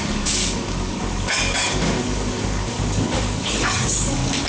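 A handful of short clatters and knocks from kitchen things being handled on a worktop, the loudest about half a second in and just before the end; the food processor is not running.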